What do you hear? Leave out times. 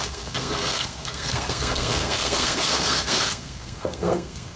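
A large foam sponge soaked in shaving-cream lather squeezed and kneaded by hand, squelching with a crackling fizz of bubbles.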